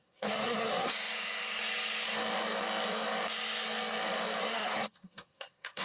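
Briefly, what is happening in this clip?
A small power tool runs at one steady speed in two bursts.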